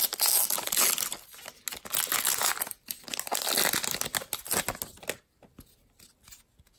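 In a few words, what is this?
card pack wrapper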